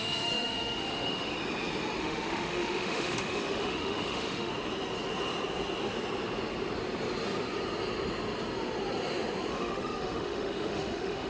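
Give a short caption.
R160 subway train pulling out and running past along the platform, its steel wheels rumbling, with high, wavering squeal tones and a few gliding whines.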